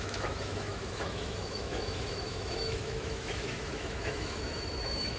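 Passenger train cars rolling past on a tight curve, their wheel flanges squealing against the rail in a steady high whine over the low rumble of the wheels, with a few scattered clicks from the rail joints.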